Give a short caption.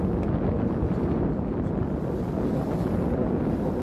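Steady wind buffeting the phone's microphone on the deck of a moving boat, a continuous low rumble with no break.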